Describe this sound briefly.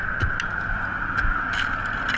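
Ice axes striking brittle, cold waterfall ice: irregular sharp chops and knocks as the picks are swung in, over a steady hiss.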